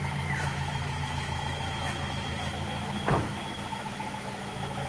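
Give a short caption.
A motor vehicle's engine running steadily, a low even hum.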